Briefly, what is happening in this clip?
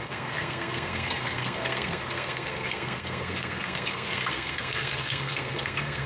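Hot oil sizzling in a frying pan as breaded fish fries, with scattered crackles and pops.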